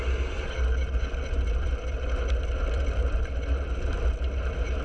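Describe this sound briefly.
Mountain bike rolling fast down an asphalt road.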